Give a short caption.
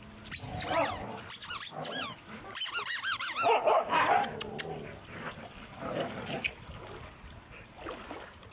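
Dogs giving short, repeated runs of high-pitched yelps and whines that waver up and down in pitch, in excited play.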